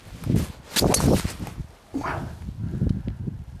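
A golf driver swung at full length through the ball at about 103 mph clubhead speed, with a whoosh and then the sharp crack of impact on the teed ball about a second in. The ball is struck a little off the toe.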